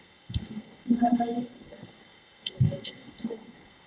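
A few faint, isolated clicks and soft knocks, with a sharp click about three seconds in, as of hands on a laptop or desk near the microphone. A brief faint hum, like a voice, comes about a second in.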